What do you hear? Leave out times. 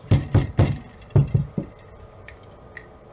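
White rubber mallet tapping a 3D-printed plastic barrel section to seat a stiff-fitting part.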